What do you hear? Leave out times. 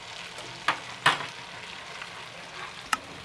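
Mustard and poppy seed paste with a little water sizzling and crackling in a hot frying pan, stirred with a spatula that scrapes and knocks against the pan a few times.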